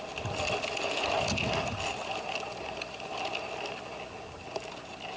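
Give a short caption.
Red-legged partridges calling, a caged decoy and a wild bird, in a long run of harsh chattering notes that swell and fade, with a few low rumbles.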